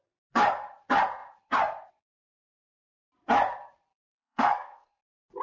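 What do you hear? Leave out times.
A domestic animal vocalising: a string of short, sharp calls, some in quick threes, broken by four drawn-out, arching cries, the last one long and falling in pitch.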